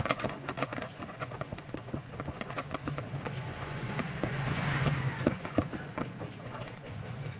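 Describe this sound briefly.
Scattered clicks and taps of a screwdriver and hands working on a plastic speaker cabinet.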